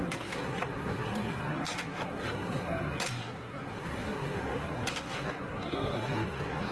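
Long metal ladle scraping and knocking against a large steel stockpot as chicken curry is stirred, several sharp clacks over a steady low rumble from the commercial kitchen's burners and extraction.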